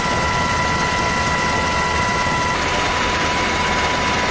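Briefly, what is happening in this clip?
Steady noise of the aircraft filming from above: an even rushing hum with a steady high-pitched whine, changing slightly at each cut between shots.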